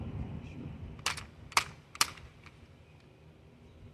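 Sharp mechanical clicks from an Umarex T4E HDR .68-calibre CO2 air pistol, three about half a second apart with a few fainter ones later, but no shot: the CO2 cartridge has not been punctured, so the gun does not fire.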